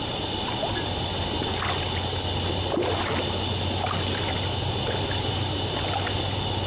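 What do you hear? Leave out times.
Steady high chorus of night insects, with scattered faint clicks and water splashes while a hooked catfish is played and reeled in on a spinning rod.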